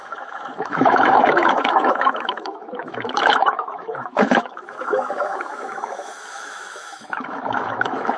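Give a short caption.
Scuba diver breathing underwater through a regulator.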